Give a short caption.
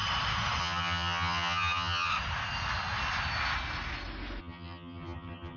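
Boeing 747 jet airliner landing: a loud jet roar.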